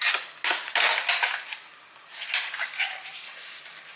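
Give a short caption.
Plastic food packaging being handled: a plastic tray and container of a meal kit opened and sealed plastic sachets moved about, in an irregular string of crackles and rustles.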